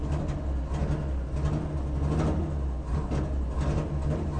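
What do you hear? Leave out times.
A 1964 Chevy C10's Chevrolet 230 straight-six, breathing through glass-pack exhaust and dual exit headers, is revved again and again, with sharp pops from the exhaust.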